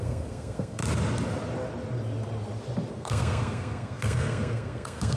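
Basketball bouncing on a court floor: four separate sharp bounces, unevenly spaced, over a steady low hum.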